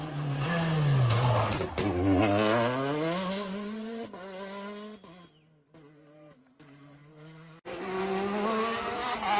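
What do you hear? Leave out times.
Peugeot 208 T16 rally car's engine at full stage pace, revving hard up and down through the gears as it comes through.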